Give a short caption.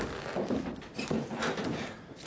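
Handling noise from a black duffel bag on a table.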